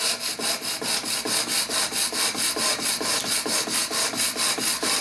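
A steel chisel edge, clamped in a honing jig, scraping back and forth on an extra-coarse DMT diamond sharpening stone in quick, even strokes as its bevel is ground.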